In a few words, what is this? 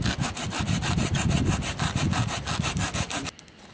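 hand saw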